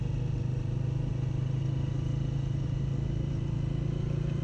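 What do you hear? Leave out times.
Honda 125 motorcycle's single-cylinder four-stroke engine running steadily under way, heard from the rider's seat.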